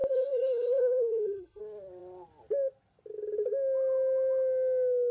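Puter pelung (domesticated ringneck dove, Streptopelia risoria) cooing: two long, drawn-out calls, each opening with a rolling burble, held on one tone for a second or two, then dropping in pitch at the end. Short coo notes come between the two long calls.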